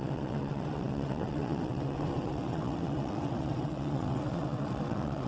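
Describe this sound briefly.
Astec Prosizer 3600 portable crushing and screening plant running steadily while processing recycled asphalt pavement: a constant, loud mix of machinery noise with a low hum.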